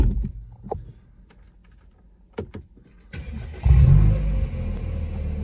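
A thump and a few clicks, then about four seconds in the BMW F30 328i's 2.0-litre turbocharged four-cylinder starts through its aftermarket Aura performance exhaust, flaring briefly and settling into a steady idle.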